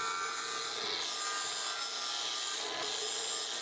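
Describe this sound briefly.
Tack welding on steel braces.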